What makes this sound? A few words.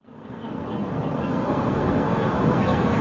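outdoor ambience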